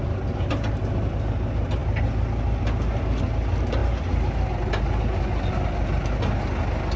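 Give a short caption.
Mahindra tractor diesel engine running.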